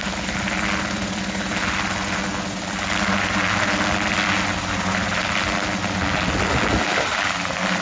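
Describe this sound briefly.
Two-seat tandem Kompress light helicopter hovering just above the grass, its engine and rotor running steadily.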